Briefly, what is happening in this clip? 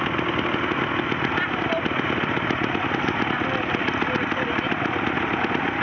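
Trials motorcycle engine running hard under load as the bike climbs a steep, rocky hillside, a loud, steady, buzzy sound.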